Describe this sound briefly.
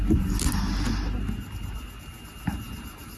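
Felt-tip marker rubbing on paper while boxes on a chart are coloured in, with a few light clicks of handling.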